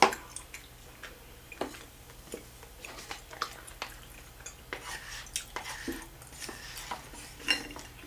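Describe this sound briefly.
Eating sounds: wooden spoon and chopsticks clicking and scraping in paper cups of saucy rice cakes, with chewing. Scattered light clicks run throughout.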